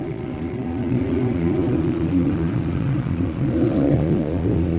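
An engine running steadily, its pitch shifting about four seconds in.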